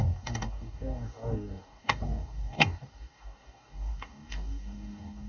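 A few separate sharp clicks and taps, most likely from the anglers handling rods and tackle in the boat. Near the end a low steady hum rises in.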